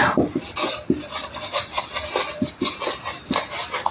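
Marker pen writing on a whiteboard: quiet, irregular short strokes as words are written.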